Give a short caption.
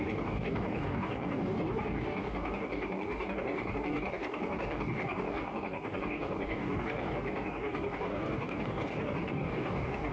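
Steady rumbling noise of a motor lifeboat under way at sea, engine and sea noise blended together.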